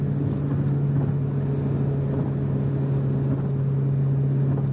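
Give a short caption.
Steady drone of engine and road noise heard from inside a vehicle's cabin cruising at high highway speed, with a constant low hum.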